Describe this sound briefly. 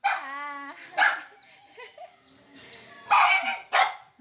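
Several small dogs barking in short sharp yaps.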